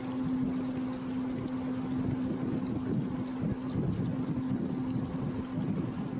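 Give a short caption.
Cruise boat's engine running steadily with a low hum, over a constant rush of water and air noise as the boat moves along.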